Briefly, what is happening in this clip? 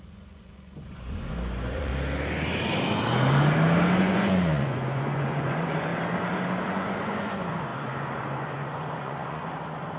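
Hyundai Tucson's 1.6-litre turbocharged four-cylinder idling, heard at the rear exhaust.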